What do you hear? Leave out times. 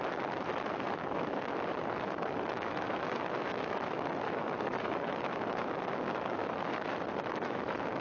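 Steady wind rushing over the microphone of a vehicle moving along a road, with engine and road noise mixed in beneath it.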